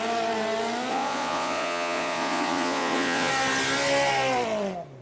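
Motocross motorcycle engine held at high revs under full throttle for about five seconds, its pitch rising a little then sagging slightly. Near the end the revs drop sharply as the throttle closes.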